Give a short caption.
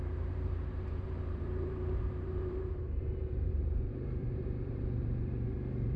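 Motorcycle engine running steadily under way.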